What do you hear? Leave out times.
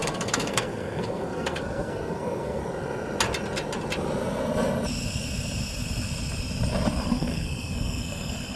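Handheld butane torch flame jetting steadily into the stove's firebox to preheat the stove pipe for draft.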